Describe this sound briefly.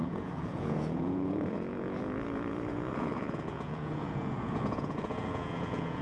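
Several dirt bike engines revving on a motocross track, overlapping, their pitch rising and falling as riders accelerate, shift and back off.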